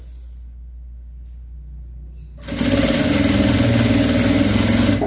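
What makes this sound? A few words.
sewing machine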